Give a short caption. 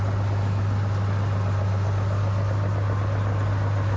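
Small crawler dozer's diesel engine running steadily under load, a loud, even low drone.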